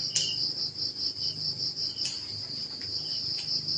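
Crickets chirping in a steady, evenly pulsed high trill, with a couple of faint clicks.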